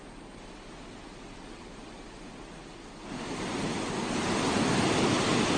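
Swollen river rushing in flood, a steady roar of water with no distinct beat or tone. It is moderate at first, then grows much louder about three seconds in.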